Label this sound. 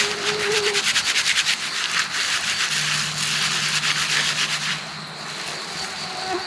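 tinder rubbing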